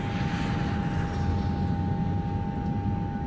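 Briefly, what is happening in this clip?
Aircraft engine noise: a steady low rumble under a constant high whine.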